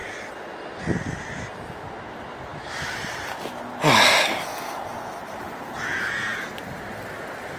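A crow cawing several times, harsh calls about half a second each, the loudest one about three and a half seconds in, over steady background traffic noise.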